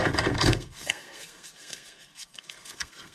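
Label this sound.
clutch assembly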